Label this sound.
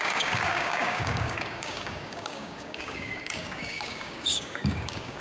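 table tennis ball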